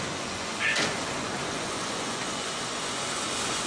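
Machine-shop ambience: the steady hiss and hum of running machinery, with one sharp knock about a second in.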